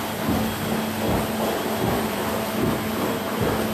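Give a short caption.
Equine water treadmill running with a horse walking on it: a steady machine hum and rumble over water churning and splashing around the horse's legs.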